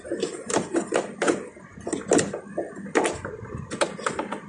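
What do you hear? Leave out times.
A screwdriver turning the screw in the interior door-handle recess of an Audi A4 B8 rear door panel. It makes irregular small clicks and ticks of metal on the screw and the plastic trim, with a few louder knocks scattered through.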